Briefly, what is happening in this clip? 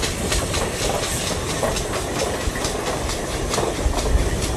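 150 hp Case steam traction engine under way.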